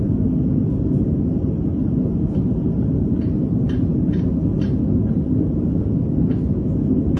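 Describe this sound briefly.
Hand hammer striking a red-hot split railroad spike set over the anvil's hardy hot cut, driving the split halves open: a few light taps.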